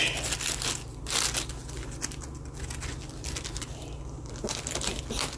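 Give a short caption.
Clear plastic zip-top bag crinkling and rustling as it is handled.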